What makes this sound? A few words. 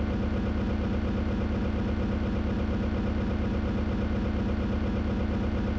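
grain mill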